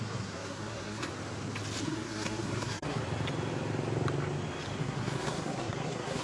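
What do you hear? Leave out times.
Steady road traffic noise.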